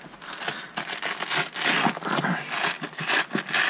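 Velcro hook-and-loop fastening under a car's bottom seat pad ripping apart as the pad is peeled up: a run of irregular short crackling rips.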